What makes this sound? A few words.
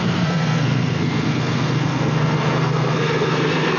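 freight train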